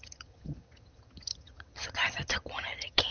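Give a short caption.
Gummy candy being chewed close to an earphone microphone: wet mouth clicks and smacks come and go.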